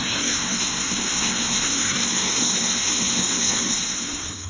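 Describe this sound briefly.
Kitchen tap running steadily onto mussels in a colander in the sink, a loud even rush of water.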